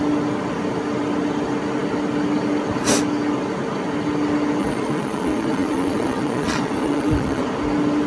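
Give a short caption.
Steady electrical hum over background room noise.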